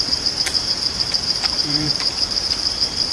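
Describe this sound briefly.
A steady, high-pitched forest insect chorus: a continuous fast trill.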